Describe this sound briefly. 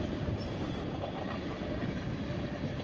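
A long string of coal hopper cars rolling past at steady speed: a continuous rumble of steel wheels on rail with wheel clatter.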